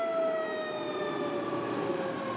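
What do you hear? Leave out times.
A fire truck's heavy engine pulling away under load.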